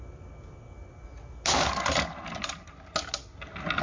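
20 lb Yo-Zuri Super Braid 8-strand fishing line breaking under load in a no-knot breaking-strength test: one sudden loud snap a little under one and a half seconds in, the loudest sound here. It is followed by scattered clicks and a short metallic rattle as the released hanging scale and its clip swing and are handled.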